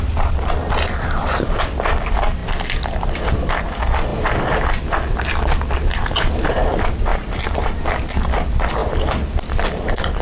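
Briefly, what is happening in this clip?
Close-miked eating of stir-fried noodles: wet chewing, smacking and biting mouth sounds, with many irregular small clicks.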